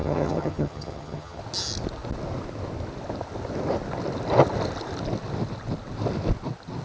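Fast river water rushing over a shallow riffle, with wind buffeting the microphone in uneven gusts; a short hiss about one and a half seconds in and a brief louder knock about four and a half seconds in.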